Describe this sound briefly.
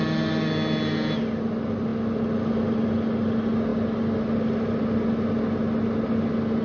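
Kobelco hydraulic excavator running. Its engine note wavers and dips again and again as the machine is worked.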